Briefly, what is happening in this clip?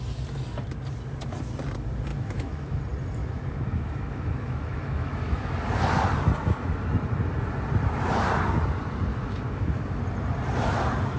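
Car driving slowly, heard from inside the cabin: a steady low rumble of engine and tyres.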